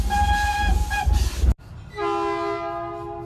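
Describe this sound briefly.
Single-note Baldwin teapot steam whistle on a small steam locomotive, sounding a string of short and long blasts over steam hiss and the low rumble of the moving engine.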